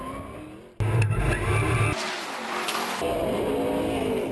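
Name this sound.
race car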